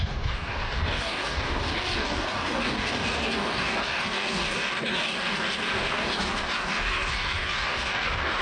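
Aircraft engine droning steadily in flight, with slowly shifting pitch bands as it moves, over a gusty wind rumble on the microphone.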